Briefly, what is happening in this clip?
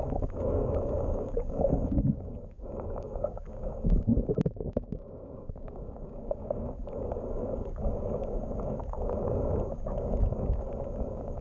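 Muffled underwater water noise picked up by a camera held underwater: a steady low rumble and swish with scattered sharp clicks.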